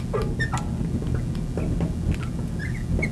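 Marker writing on a glass lightboard: faint, irregular short squeaks and light taps as the letters are drawn.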